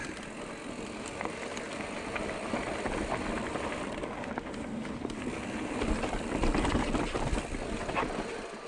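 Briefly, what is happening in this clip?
Giant Trance E+3 electric mountain bike being ridden down a trail.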